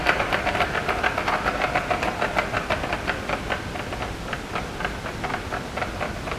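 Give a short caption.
Ball rolling and rattling around the plastic track of a Catit Circuit cat toy.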